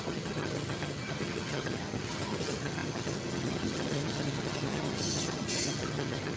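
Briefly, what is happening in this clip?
Loaded coal hopper cars rolling past on steel rails: a steady rumble with clickety-clack of the wheels over rail joints.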